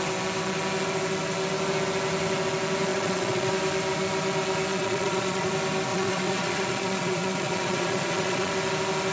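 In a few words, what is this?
drone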